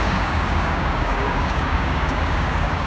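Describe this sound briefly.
Road traffic on a busy street.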